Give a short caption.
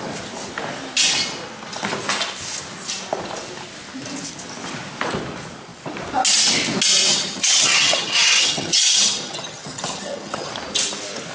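Two fencers sparring with longswords on a wooden floor.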